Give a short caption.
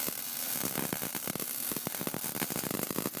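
MIG (gas metal arc) welding arc crackling and sizzling steadily as a fillet weld is run with a weave motion.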